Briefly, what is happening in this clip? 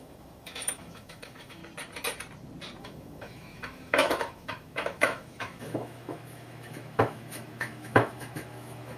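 Workshop handling sounds.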